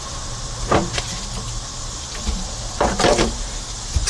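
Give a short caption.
Gloved hands working a cleaning rag: a few short rubbing and handling sounds.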